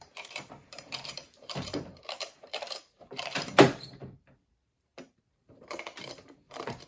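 Clicking and clacking of a Ruff Land kennel's metal grate door as it is unlatched and swung open from the other side, with the loudest clack about three and a half seconds in.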